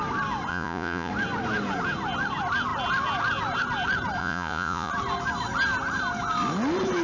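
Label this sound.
siren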